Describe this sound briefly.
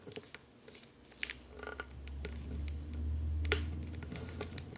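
Origami paper being folded and creased by hand against a wooden tabletop: faint scattered paper rustles and small clicks of fingers and nails pressing the fold.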